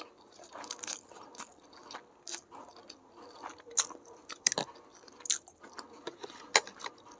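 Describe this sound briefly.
A mouthful of stir-fried chowmein noodles with vegetables being chewed close to the microphone.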